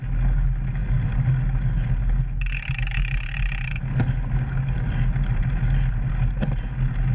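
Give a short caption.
A mountain bike riding a rough forest trail, heard through a camera mounted on the bike: a steady low rumble of riding noise with scattered knocks from bumps.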